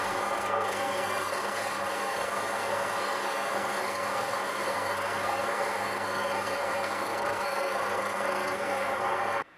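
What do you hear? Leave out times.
Wood lathe spinning a wooden ballpoint pen blank on its mandrel while a hand-held turning tool cuts it: a steady scraping cut over the hum of the lathe.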